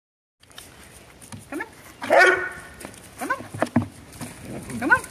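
Puppy barking once loudly about two seconds in, then giving a few shorter yelps that rise in pitch, with a couple of knocks on wood in between.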